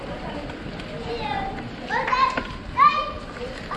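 High-pitched voices calling out: several short calls in the second half, over a low steady background of street noise.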